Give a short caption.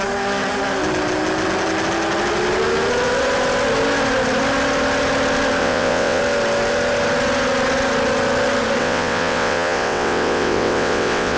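DYS 1806 2300kv brushless motors and Gemfan 5040 propellers of a 250-class FPV quadcopter whining in flight, picked up by the onboard camera and heavily distorted. The pitch falls and climbs again several times as the throttle changes.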